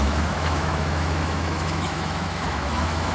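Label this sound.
bulldozer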